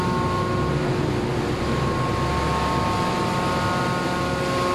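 Steady hum of a ship's machinery underway, several constant tones, over the rushing of churning sea water beneath the rudder.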